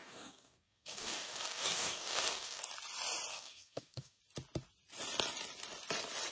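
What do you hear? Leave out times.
Dry fallen leaves rustling and crackling as the leaf litter is disturbed by hand, in irregular bouts with several abrupt cuts.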